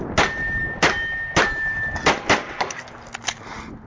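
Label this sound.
pistol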